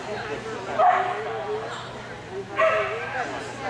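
A dog barking in high-pitched yips, twice: about a second in and again near three seconds, with voices in the background.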